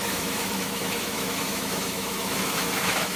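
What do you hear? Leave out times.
Enma GS300/500 series sound-proof plastic granulator running with a loud, steady hum.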